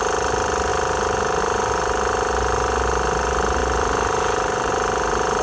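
Small electric pump of a homemade gasoline-vapour heating rig running with a steady, even buzz.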